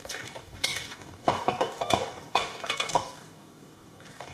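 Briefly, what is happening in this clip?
A metal spoon scraping and knocking cooked butternut squash pieces out of a stainless steel saucepan into a glass blender jug.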